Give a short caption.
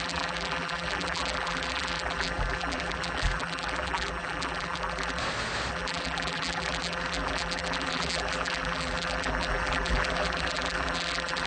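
Steady heavy rain hissing on a corrugated metal roof. A few dull low thumps come through.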